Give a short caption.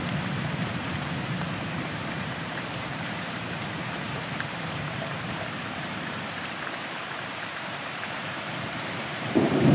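Steady rain falling through trees during a thunderstorm.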